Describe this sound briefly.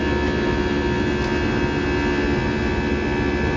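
Cabin noise of an Airbus A319-100 in its climb, heard from inside the passenger cabin: the jet engines give a steady rumble with a low drone and several steady whining tones over it.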